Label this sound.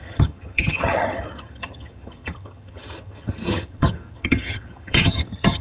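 cutlery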